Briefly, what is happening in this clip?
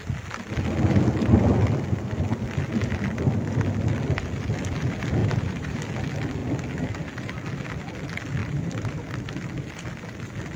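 Gentle rain hissing steadily.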